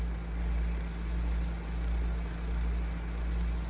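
Steady low background hum with a gentle, even pulsing that swells and fades a little more than once a second.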